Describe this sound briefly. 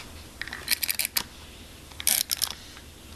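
Paper and stationery being handled on a desk: sheets rustling and being pressed down.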